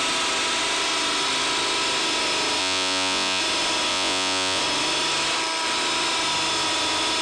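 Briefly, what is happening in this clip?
Ryobi One+ brushless hammer drill running continuously under load, its bit grinding into a concrete block, with a steady motor whine.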